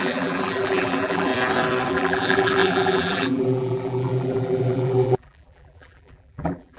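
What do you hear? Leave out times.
Wood lathe motor running with a steady hum while a tool grinds rough against the spinning wood.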